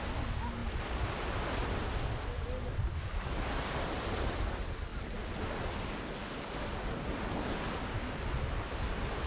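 Small waves breaking and washing up on a sandy beach, a steady wash of surf, with wind rumbling on the microphone.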